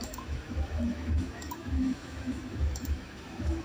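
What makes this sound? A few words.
computer mouse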